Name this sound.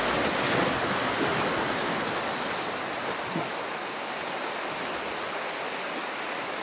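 surf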